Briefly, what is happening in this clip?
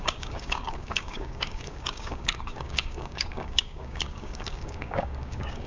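Close-up eating of sea snails: chewing the meat, with many small clicks, and shells knocking as they are handled.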